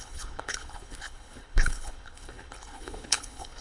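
A man chewing a mouthful of food close to a clip-on microphone: irregular wet mouth clicks and smacks, with a louder click and low thump a little under two seconds in and another sharp click a little past three seconds.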